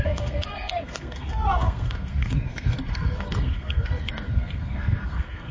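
Distant shouts and calls from players and spectators across an open field, over a low rumble on the microphone. A few sharp clicks come between about half a second and a second in.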